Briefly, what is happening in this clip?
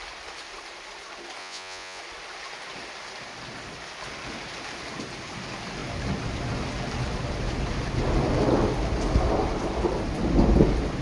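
Thunderstorm.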